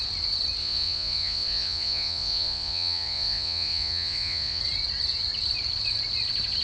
Soundscapes > Nature
orthoptères StLéger Soir
Orhtoptera singing in the evening in a cows' pasture. St-Léger, Bourgogne, France EM272 mics in AB Stereo
crickets, field-recording, night, orthoptera